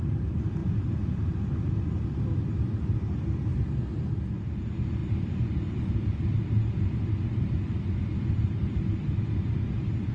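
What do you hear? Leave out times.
Steady low rumble of a Boeing 777-300ER's engines and airflow, heard inside the rear passenger cabin during the descent.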